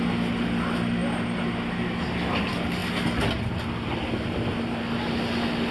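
Interior running noise of a JR 201 series armature-chopper electric train braking into a station, with a low steady hum and a few sharp clicks of wheels over rail joints. The hum drops away about halfway through as the train slows almost to a stop.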